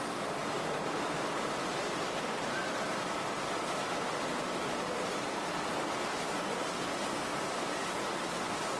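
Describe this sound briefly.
Steady machinery noise of a 5-gallon water bottling line with a robotic bottle loader and unloader: an even rushing noise with a faint high whine running through it and scattered light clicks.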